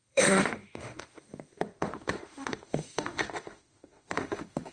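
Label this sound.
cough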